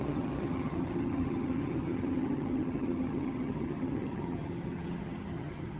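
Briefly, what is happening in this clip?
Hidromek 102B backhoe loader's diesel engine working hard, its pitch shifting with the load.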